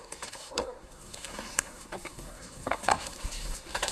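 Knocks, clicks and rustling as a raw lamb carcass and a knife are handled on a wooden cutting board, with a sharp knock about half a second in and the loudest rustling and knocking near the end.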